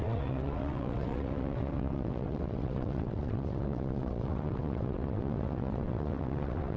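Kia Stinger GT's twin-turbo 3.3-litre V6 at full throttle down the drag strip, its pitch climbing, dipping at an upshift about half a second in and climbing again, soon buried under heavy wind noise on the outside-mounted camera.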